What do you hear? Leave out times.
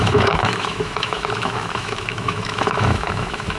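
A bicycle rolling along an asphalt path with a dense patter of ticking, mixed with the knocks of a horse's hooves as it walks on the path just ahead.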